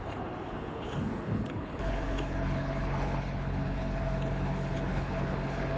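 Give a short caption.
Busy city and station background noise.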